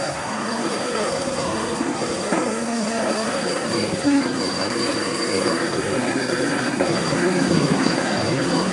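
Hose-type vacuum cleaner running on carpet: a steady motor whine with a lower drone that shifts in pitch as the nozzle is worked, and a couple of small clicks about a second and two and a half seconds in.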